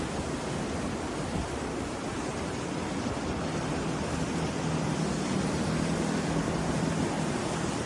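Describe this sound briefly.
Rough-sea surf breaking and washing up a sandy beach.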